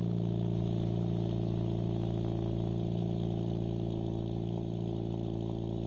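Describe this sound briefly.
Exhaust of a 10th-gen Honda Civic Si's 1.5-litre turbo four-cylinder through an aFe cat-back exhaust. It idles steadily just after start-up.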